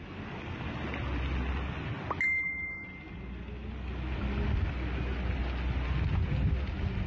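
Outdoor background noise with a low rumble, broken about two seconds in by a single short, high bell-like ding.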